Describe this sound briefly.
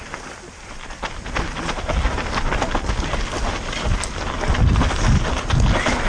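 Mountain bike descending a dirt forest trail, heard from a camera on the bike: tyres running over dirt and roots.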